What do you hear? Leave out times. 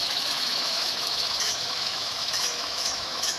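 Raw egg noodles deep-frying in hot oil in a wok.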